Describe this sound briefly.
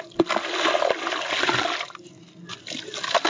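A soaked cement-sand block being crumbled and squeezed by hand over a tub of water, gritty crumbs pouring and splashing into the water. It comes in repeated spells with short pauses between them.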